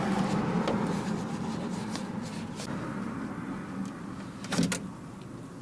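Plastic door vapour-barrier sheet rustling as it is handled and peeled back, fading out, followed by a few sharp clicks as the speaker wires and connector are handled.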